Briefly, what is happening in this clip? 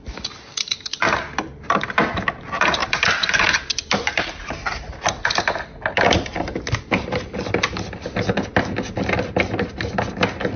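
Hand ratchet and socket clicking in quick runs as 8mm screws are undone.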